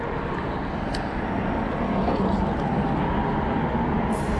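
Steady hum of road traffic on a highway bridge, growing a little louder over the seconds, with a brief hiss near the end.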